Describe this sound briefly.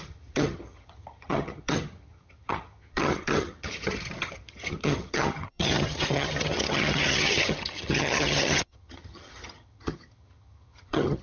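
Hands handling and unwrapping a gift-wrapped box and cardboard packaging on a paper mat: a string of sharp taps and thuds.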